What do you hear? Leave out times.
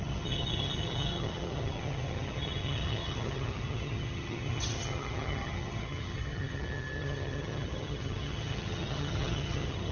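Street traffic: a steady low rumble of motor vehicle engines.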